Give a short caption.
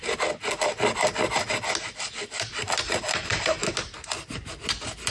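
Flat metal scraper dragged over a wooden pistol stock, scraping off finish softened by paint stripper.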